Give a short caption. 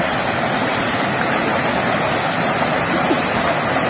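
Shallow stream water rushing steadily over a small spillway and rocks: an even, unbroken rush.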